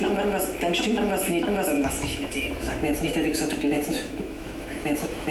berlin, friedelstraße: das büro - the city, the country & me: television interference
television interference while watching tv. the next day the newspaper reported that the central clock system of the public television station was broken. for more than 30 minutes the problem could not be solved.
the city, the country & me: february 13, 2015